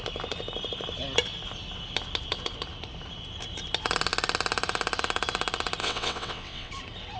United States Minor Outlying Islands - Laysan albatross dancing ...
Sand Island ... Midway Atoll ... laysan albatross dancing ... calls from white terns ...Sony ECM 959 one point stereo mic to Sony Minidisk ... warm sunny breezy morning ... background noise ...